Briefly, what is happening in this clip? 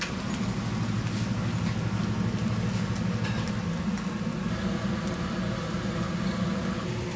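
Fish sizzling on a coal-briquette grill over a steady low mechanical hum, with a few light clicks.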